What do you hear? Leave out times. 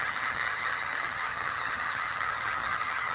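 Model railroad diesel locomotives pulling a train of covered hopper cars past, giving a steady running sound of motors and wheels on the track.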